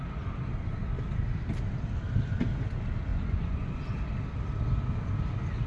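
Steady low rumble of distant road traffic, with a faint steady whine above it.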